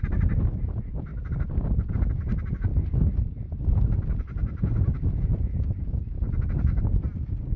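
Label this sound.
goose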